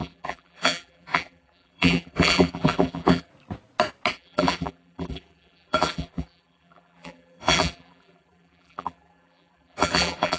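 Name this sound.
spoon and bowl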